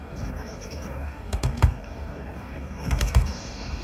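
Computer keyboard keys being typed in two short bursts, the first about one and a half seconds in and the second just after three seconds, over a steady low hum.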